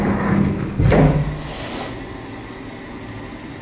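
Automatic sliding door of a small hydraulic passenger elevator closing: a low steady hum from the door operator for about a second, ending in a single sharp knock as the door shuts, followed by a short hiss.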